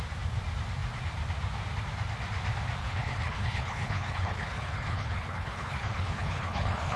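Reading 2102, a 4-8-4 steam locomotive, heard out of sight: a steady low rumble with a fainter hiss over it.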